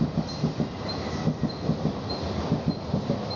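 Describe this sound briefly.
Indian Railways express train's passenger coaches running fast past, a loud steady rush of wheels on rails with rapid clickety-clack knocks over the rail joints.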